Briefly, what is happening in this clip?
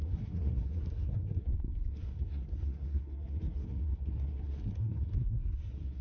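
Car driving on a wet road, heard from inside the cabin.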